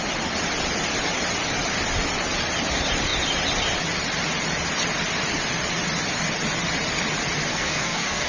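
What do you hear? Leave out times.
Steady outdoor ambience.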